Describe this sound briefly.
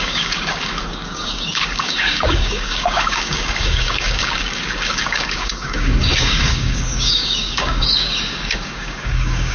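Water lapping and trickling around a small boat, with birds calling in the background.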